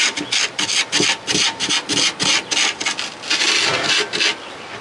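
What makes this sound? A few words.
sand scraping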